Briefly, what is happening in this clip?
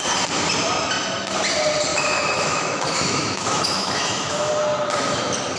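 Badminton doubles rally: rackets hitting the shuttlecock in repeated sharp smacks, with short shoe squeaks on the court floor and spectators chattering, echoing in a large hall.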